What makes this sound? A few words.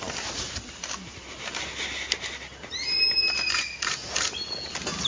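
animal call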